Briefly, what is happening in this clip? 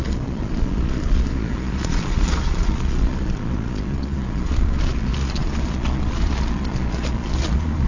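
Steady low rumbling noise with scattered light clicks and ticks.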